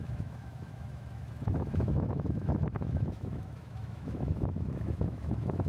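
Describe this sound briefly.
Ride inside an open-sided electric tricycle (e-trike).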